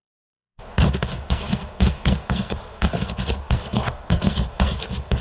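Chalk writing on a blackboard: a run of sharp taps, about three a second, each trailing into a short scratch, starting about half a second in.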